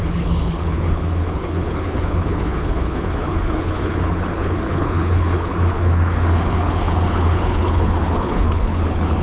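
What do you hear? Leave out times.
Road traffic heard from a moving bicycle: a steady low rumble with cars and heavier vehicles passing.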